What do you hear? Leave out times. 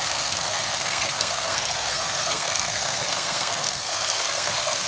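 Steady rush of running water, like a stream flowing past.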